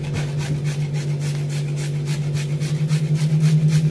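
Garlic clove rubbed back and forth on a stainless steel hand grater: quick, rhythmic scraping strokes, several a second, getting a little louder toward the end, over a steady low hum.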